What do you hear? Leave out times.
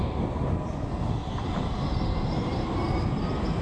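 Go-kart running flat out through the corners, heard from the driver's helmet.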